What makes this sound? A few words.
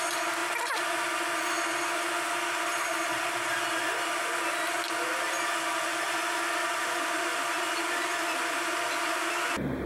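machine hum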